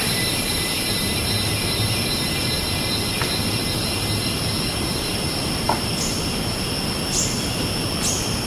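Tropical rainforest ambience: cicadas keep up a steady, high-pitched drone, with a few short chirps spaced through it, more of them in the second half.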